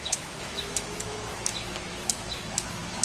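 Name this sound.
jump rope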